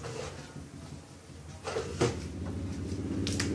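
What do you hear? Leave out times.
A few sharp knocks and clatters of objects being handled and set down.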